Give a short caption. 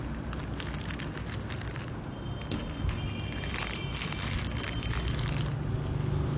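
Thin clear plastic bag crinkling and crackling as it is squeezed and turned in the hands.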